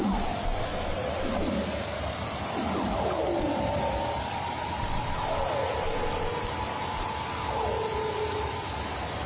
PALAOA (PerenniAL Acoustic Observatory) - Antarctic underwater soundscape - Livestream recording from PALAOA ::: 20.11.2007 19:55:25